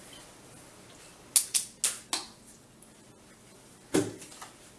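Four quick light clicks about one and a half seconds in, then a single duller knock near the end: small tablet parts and tools being handled and set down on a workbench.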